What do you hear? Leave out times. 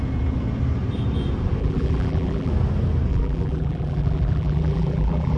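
Road traffic passing close by: steady vehicle noise.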